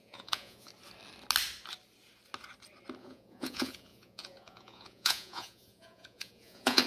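Hard 3D-printed plastic parts of a spool adapter being worked by hand, giving a string of about a dozen sharp plastic clicks and cracks. The loudest come near the end.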